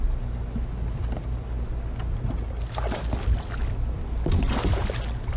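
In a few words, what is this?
fish splashing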